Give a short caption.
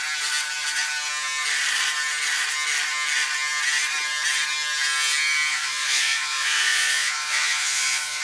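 Braun Series 7 360 Flex electric shaver running steadily as it is moved over neck stubble.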